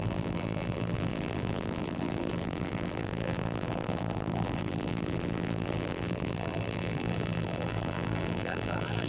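Street crowd and traffic noise: many voices mixed with the steady running of car and motorcycle engines. Near the end a vehicle horn starts to sound.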